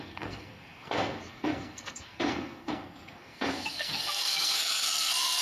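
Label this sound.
drill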